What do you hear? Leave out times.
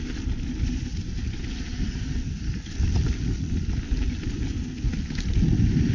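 Mountain bike riding down a dirt forest trail: tyres rolling and the bike rattling over the ground.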